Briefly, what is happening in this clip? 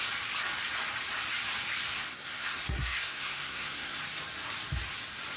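A sponge pad scrubbing coarse sea salt over a wet end-grain wooden cutting board: a steady gritty rubbing in repeated strokes.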